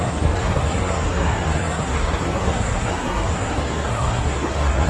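Steady rush of a swollen creek's flowing water, with a low rumble underneath and no distinct events.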